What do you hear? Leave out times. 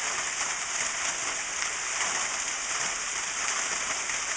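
Small hot-spring waterfall spilling down a rock face and splashing onto gravel.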